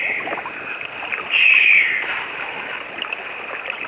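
Small waves lapping and splashing against a sit-on-top kayak's hull, with two louder splashy surges: one at the start and one about one and a half seconds in.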